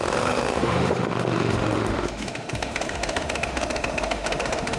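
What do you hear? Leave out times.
Harley-Davidson Breakout V-twin running through a newly installed aftermarket exhaust.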